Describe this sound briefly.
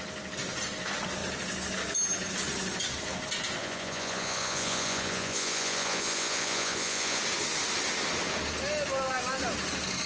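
Electric bakery dough-sheeting machine with its conveyor belt running at a steady hum while dough is fed through.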